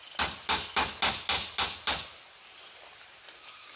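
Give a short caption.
A hammer driving nails into bamboo wall slats.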